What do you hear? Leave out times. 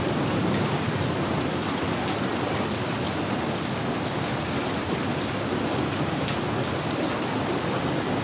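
Steady rain falling, with scattered drop ticks in an even hiss.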